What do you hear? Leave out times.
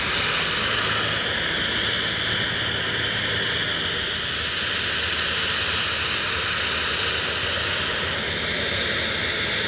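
Small jet turbine engines of a jet-powered carbon-fibre wingsuit running in flight: a loud, steady rushing noise with a high whine whose pitch drifts up and down.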